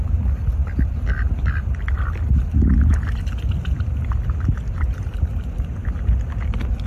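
White domestic duck giving a few short quacks, then dabbling its bill in a cup of water and peas, with small wet clicks and slurps, over a steady low rumble.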